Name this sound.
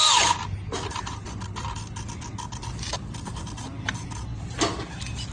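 RC car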